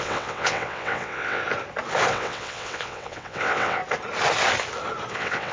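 A four-wheeled recumbent pedal quad rolling over a rough woodland path, with irregular clicks, knocks and rattles over a steady rustling noise.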